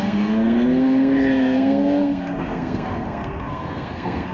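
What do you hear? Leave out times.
Skoda Favorit's 1.3-litre four-cylinder petrol engine driven hard at racing revs, climbing and falling again and again as it accelerates through the gears and lifts for corners.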